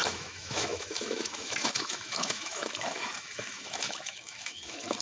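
Live catfish squirming in a net-lined basin as hands sort through them: scattered wet slaps, squelches and small irregular clicks of slimy bodies and net.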